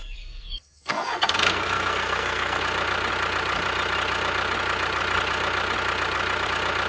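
Tractor engine running steadily at idle, cutting in about half a second in after a brief gap.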